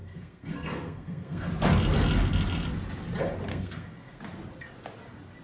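A door being opened and passed through: a few clicks and knocks, then a louder rush of noise for about a second starting about one and a half seconds in, and softer knocks after.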